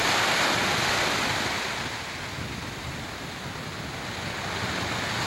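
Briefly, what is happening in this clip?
Ocean surf breaking on a sandy beach.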